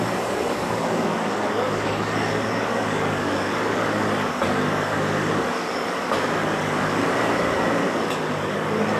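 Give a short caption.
Dyson Ball Animal 2 upright vacuum cleaner running steadily on carpet as it is pushed back and forth: a low motor hum with a thin high whine over the noise of the suction.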